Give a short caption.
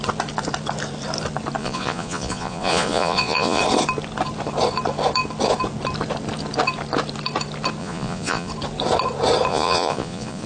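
Wooden chopsticks clicking and clinking against a small glass bowl and a ceramic bowl.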